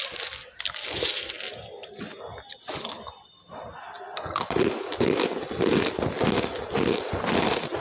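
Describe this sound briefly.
Banslochan (tabasheer, the hard crystalline silica from bamboo) being crunched between the teeth close to a headset microphone.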